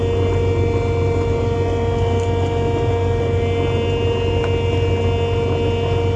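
A steady electrical hum made of several fixed, unchanging tones, with a faint noise bed beneath.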